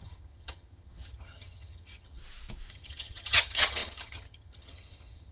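Foil wrapper of a 2020 Panini Prizm Baseball trading-card pack torn open by hand, a crinkly tearing about three to four seconds in, after a few light clicks.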